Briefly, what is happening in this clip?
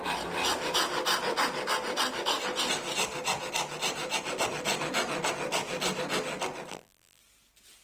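Hand tools working a wooden saw handle.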